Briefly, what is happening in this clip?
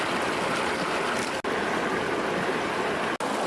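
Shallow stream water running and trickling over rocks, steady throughout, briefly cut off a few times.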